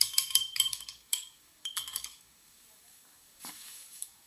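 Quick run of light, ringing clinks, about nine a second, as a painting tool knocks against a glass container, then a shorter run about two seconds in and a faint rustle near the end.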